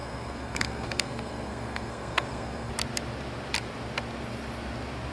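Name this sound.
clicks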